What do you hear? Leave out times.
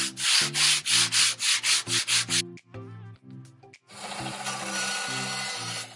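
Hand sanding of a thin cut-out wooden panel with a sanding sponge.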